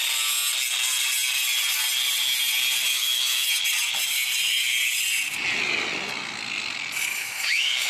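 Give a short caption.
Angle grinder cutting chicken wire.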